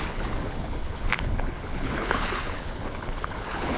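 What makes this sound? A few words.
waves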